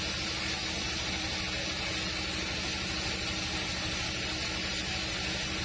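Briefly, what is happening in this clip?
Band sawmill running steadily as its blade cuts lengthwise through an old, stone-hard buried teak log: a constant, unbroken machine drone with a steady hum.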